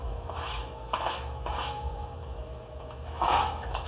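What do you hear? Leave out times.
Plastic spatula scraped in short, repeated strokes over a wall skimmed with slow-setting plaster mixed with wall putty, smoothing the final coat. Two sharper knocks stand out.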